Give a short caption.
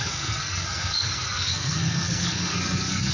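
Low, fluctuating rumble of a distant diesel-hauled local train approaching, still out of sight.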